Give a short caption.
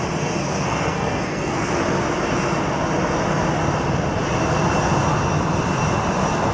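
Airbus A320-232's twin IAE V2527 turbofan engines at takeoff thrust, a loud steady rumble as the airliner rotates, lifts off and climbs away.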